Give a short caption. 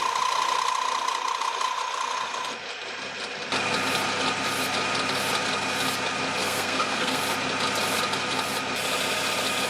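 Metal lathe turning a steel vise spindle.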